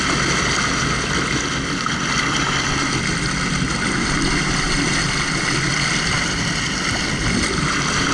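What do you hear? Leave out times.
Jet ski engine running steadily under throttle while under way, with wind noise on the microphone.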